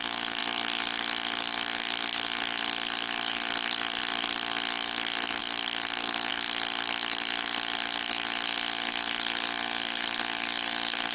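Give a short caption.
Pulsed MIG welding arc from a MAHE sy-MIG 420 CWK welding machine running 1.2 mm metal-powder flux-cored wire on steel: a steady, rapid buzz with a constant hum over it.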